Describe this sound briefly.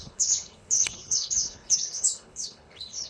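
Small cage birds chirping.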